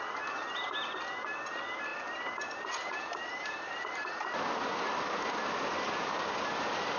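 Automatic level crossing alarm sounding a short rising tone over and over, about twice a second, warning that a train is approaching and the barriers are lowering. About halfway through, a steady rush of road traffic noise rises and the alarm carries on more faintly beneath it.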